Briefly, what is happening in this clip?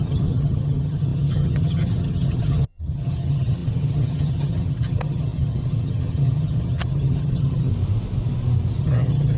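Car engine and road noise heard from inside the cabin while driving: a steady low rumble.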